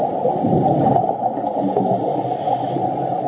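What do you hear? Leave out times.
Underwater sound of scuba divers' exhaled air bubbling and gurgling, heard as a muffled, continuous churn.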